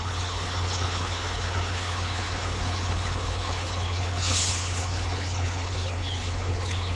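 Diesel-electric locomotive (MBTA GP40MC, EMD 16-cylinder 645 engine) running steadily at low throttle as it creeps forward, a deep even hum, with a short hiss about four and a half seconds in.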